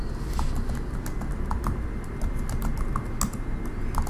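Typing on a computer keyboard: faint, irregularly spaced keystrokes.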